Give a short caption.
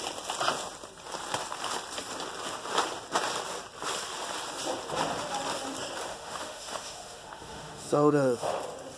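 Nylon and plastic bags rustling and crinkling as their contents are rummaged through by gloved hands, with scattered clicks and knocks of items being moved.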